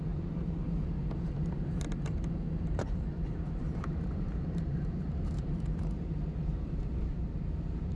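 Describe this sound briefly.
Steady cabin noise inside an Airbus A319 taxiing: a low engine hum and rumble.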